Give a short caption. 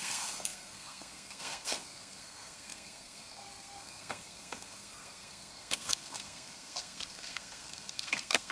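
Pen writing on a paper pad: scattered short scratches and a few light taps over a low steady background.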